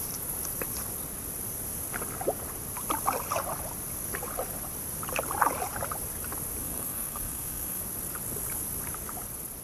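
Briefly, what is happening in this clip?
A kayak gliding along a narrow, grassy swamp channel: scattered small splashes and rustles over a steady high hiss.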